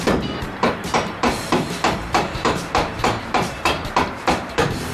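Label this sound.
hammer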